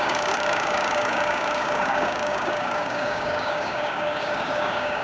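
EN57 electric multiple unit running away into the distance: a steady hum with a fixed whining tone, slowly fading. A few bird chirps come in near the end.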